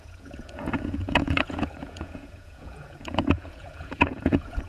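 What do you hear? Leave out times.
Muffled underwater noise picked up by a camera held below the surface: a steady low rumble of moving water with irregular sharp clicks and knocks scattered throughout.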